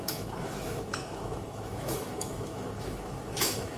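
Chopsticks clicking against small porcelain bowls and an aluminium pot as two people eat: a few scattered sharp clinks, with a louder clatter about three and a half seconds in.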